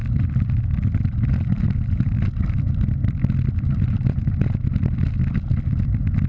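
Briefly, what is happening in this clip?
Steady wind rumble buffeting the bike-mounted camera's microphone while riding a mountain bike down a loose gravel track, with a fine rattle of tyres and bike over the stones.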